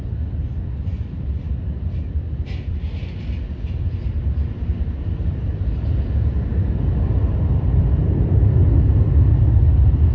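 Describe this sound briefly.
Aircraft engine noise in two parts.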